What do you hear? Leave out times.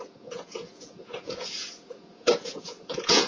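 Plastic side cover of an HP LaserJet M1522 MFP being pressed and snapped onto its catches by hand: a series of irregular plastic clicks and knocks.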